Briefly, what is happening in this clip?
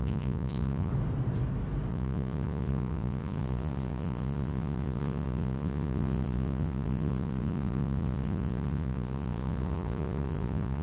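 Steady low rumble of wind on the microphone mixed with distant city noise, high above the city.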